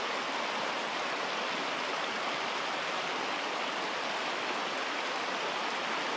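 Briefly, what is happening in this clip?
Mountain river rushing steadily, a constant even sound of flowing water.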